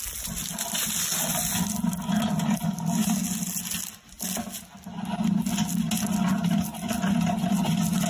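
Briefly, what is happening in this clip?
Hand-cranked stainless steel honey extractor being spun to fling honey out of the comb frames.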